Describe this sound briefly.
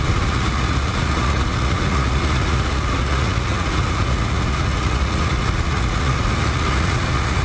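The WACO YMF-5 biplane's Jacobs seven-cylinder radial engine and propeller running steadily at climb power, heard from the open cockpit with wind rushing past, as the plane lifts off and climbs.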